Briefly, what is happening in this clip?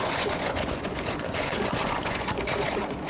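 French fries shaken out of a paper carton onto a wooden cutting board: the paper rustles, with many small scattered taps and clicks as the fries land.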